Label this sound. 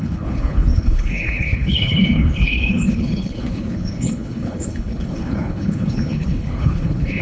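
bird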